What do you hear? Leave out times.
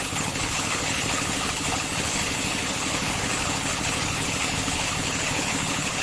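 Band saw mill running steadily, its blade ripping lengthwise through a log, over the even drone of the machinery driving it.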